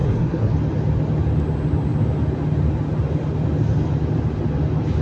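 Steady low hum and rumble inside a Singapore MRT CT251 train standing at the platform, with an even hiss on top and no distinct knocks or clicks.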